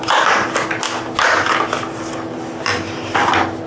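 Stiff plastic blister packaging crackling as it is pried open and the grip panels are taken out, in four or five short bursts.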